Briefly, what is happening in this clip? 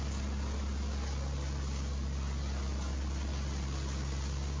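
A loud, steady low engine drone.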